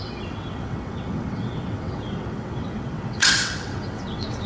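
A single shot from a GameFace VooDoo spring-powered pump-action airsoft shotgun: one sharp snap about three seconds in, with a brief ring after it.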